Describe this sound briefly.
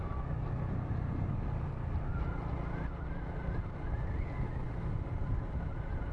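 Wind buffeting the microphone of a moving motorcycle, a loud, steady low rumble, with the motorcycle's engine whine wavering up and down in pitch above it.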